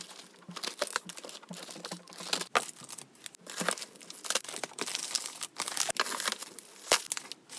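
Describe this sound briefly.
A cardboard parcel being unpacked by hand: packing tape tearing, cardboard flaps and boxes scraping, and plastic wrapping crinkling, in irregular bursts with short pauses.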